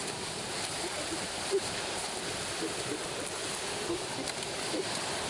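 Surf breaking and washing up a sandy beach: a steady rush of waves and foaming water.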